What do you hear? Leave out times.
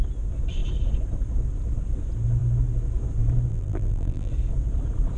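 Off-road vehicle driving on a dirt mountain road: a steady low rumble of engine and tyres, with wind buffeting the action camera's microphone.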